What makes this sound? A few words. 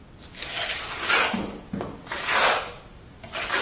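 plastering knife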